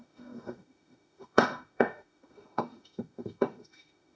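A stainless steel saucepan clinks and knocks against a ceramic baking dish about half a dozen times while brown-sugar sauce is poured from it. The loudest knock comes about one and a half seconds in.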